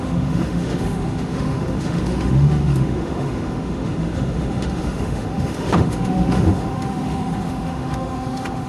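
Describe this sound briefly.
Isuzu VehiCross's V6 engine running inside the cabin as the SUV crawls over a rough dirt trail. The engine note swells several times under throttle, with a few sharp knocks from the body jolting over rocks and a thin steady whine.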